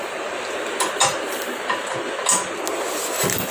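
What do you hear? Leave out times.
Scattered metal clicks and knocks from a hand-pushed poultry litter raking machine being handled, its toothed steel rollers and frame rattling, over a steady hiss.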